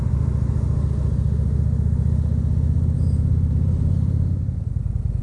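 Indian Chief Vintage's 111 cubic inch Thunderstroke V-twin running under way, a steady low pulsing engine sound. The engine note eases off near the end as the bike slows for traffic.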